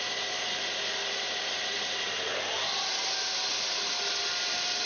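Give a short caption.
The electric motors of a FOD Bydgoszcz double-sided parquet tenoner are switched on and spin up.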